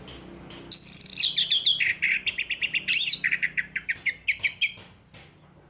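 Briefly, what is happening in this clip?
Orange-headed thrush (Geokichla citrina) singing.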